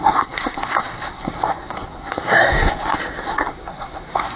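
Cloth rubbing and wiping over an electric scooter's metal swing arm, with a few short sharp clicks scattered through it.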